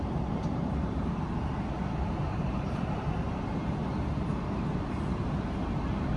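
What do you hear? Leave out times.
Steady, deep cabin noise inside a Boeing 777-300ER airliner.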